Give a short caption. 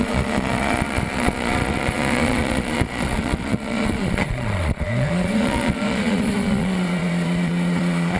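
Legend car's Yamaha motorcycle engine heard from inside the open cockpit, running hard on track, its pitch climbing and falling in long sweeps as the throttle is opened and closed through the corners. Late on the revs drop sharply for a moment and pick up again.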